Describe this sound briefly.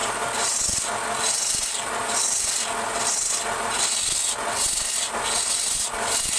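Turning gouge cutting a spinning wooden vase blank on a wood lathe.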